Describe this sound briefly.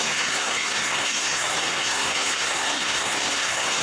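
Barbed wire making machine running, a steady, loud metallic clatter.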